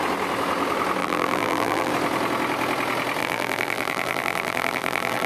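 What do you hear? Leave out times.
DT-75 crawler tractor's SMD diesel engine idling steadily with an even, rapid beat.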